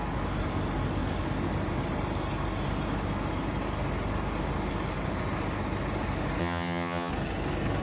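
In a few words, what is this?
truck engine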